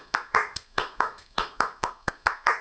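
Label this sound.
clapping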